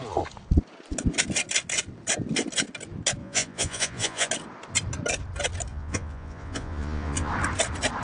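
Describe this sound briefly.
A long-handled, flat-bladed metal scraper is dragged in repeated scraping strokes over a concrete walkway, clearing overgrown grass and dirt.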